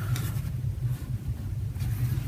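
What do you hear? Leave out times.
Pencil lead scratching faintly across paper as lines are drawn along a ruler edge.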